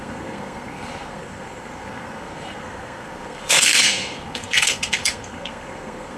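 A regulated .177 PCP air rifle, the Reximex Zone, fires a single shot: one sharp crack about three and a half seconds in that dies away over about half a second. About a second later come a few quick mechanical clicks as the side lever is cycled to cock it and load the next pellet.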